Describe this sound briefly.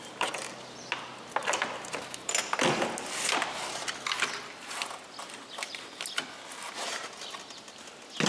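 Gloved hands working in a car's engine bay with the engine off: irregular clicks, knocks and plastic rattles as the filter housing, hoses and wiring are unclipped and handled.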